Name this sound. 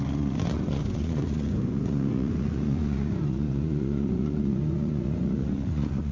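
ATV engine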